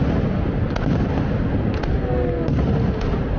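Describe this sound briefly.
Aerial fireworks display: shell bursts and crackling in rapid, irregular succession over a constant deep rumble.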